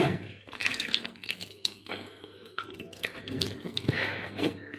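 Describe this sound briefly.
Water sprinkled by hand onto potted plants, splashing and dripping on the leaves and soil in irregular bursts.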